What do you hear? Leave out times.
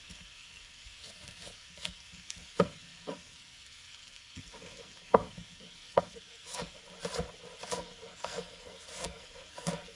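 Chef's knife cutting an onion on a wooden cutting board.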